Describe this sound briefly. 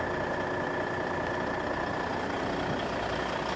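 Cummins N14 14-litre inline-six turbo diesel in a 1993 International 2574 semi truck, idling steadily.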